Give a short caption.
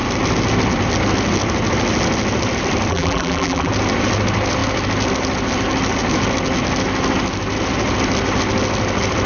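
Small vintage tractor engine running steadily at working speed while the tractor drives across a meadow.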